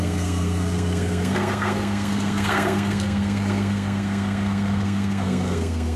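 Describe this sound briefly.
Caterpillar 330C hydraulic excavator's diesel engine running steadily under working load, its note rising and dipping several times as the boom and bucket are worked. A few scraping clatters from the bucket in the mud.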